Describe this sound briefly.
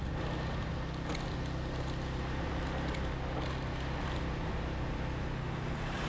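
Motorbike engine running steadily at road speed, with wind noise on the microphone.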